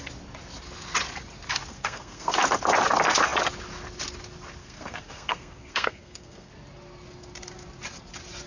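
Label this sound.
stones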